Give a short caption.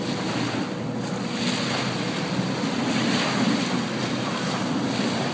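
Wind on the microphone, a steady rumbling noise, over small waves washing onto a sandy beach.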